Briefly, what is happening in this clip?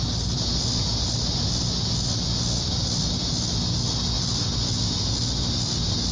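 A steady chorus of insects trilling high and with a fine, even pulse, over a low steady hum.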